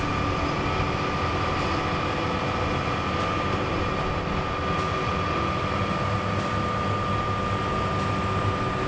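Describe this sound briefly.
Heavy harvest machinery running steadily, with a constant whine over a low rumble.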